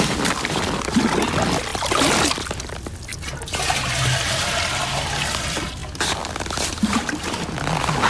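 River water splashing and pouring into aluminium milk cans as it is taken from a hole in the ice, with a steadier pour around the middle.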